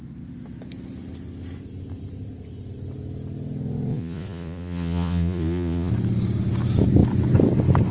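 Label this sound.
car engine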